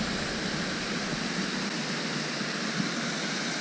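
Steady rushing and splashing of water from the pond's spray fountains, with a faint click about three seconds in.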